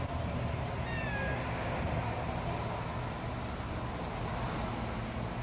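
A single short animal call about half a second in, its pitch falling and then levelling off, over a steady low background rumble.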